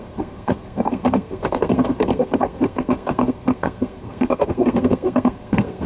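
Rapid, irregular light clicks and taps as metal bolts are set into the holes of a hollow plastic dump-cart tub and the tub is handled and tipped over.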